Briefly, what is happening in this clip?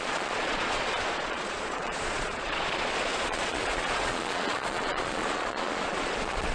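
Small waves breaking and washing up a sandy beach.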